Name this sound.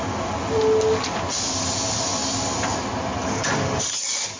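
milling machine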